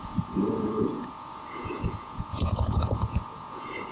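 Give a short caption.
Computer keyboard being typed on: scattered single keystrokes.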